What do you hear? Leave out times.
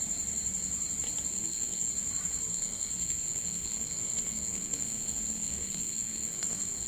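Insects trilling steadily, a continuous high-pitched chirring with a softer pulsing note beneath it.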